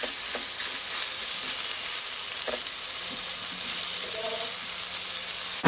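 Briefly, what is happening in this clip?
Marinated chicken pieces shallow-frying in hot oil in a nonstick frying pan, with a steady sizzle.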